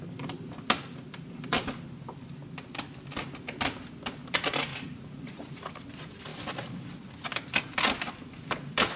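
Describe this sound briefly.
Sheet of foil reflective barrier crinkling and rustling as it is pressed and folded into a window opening.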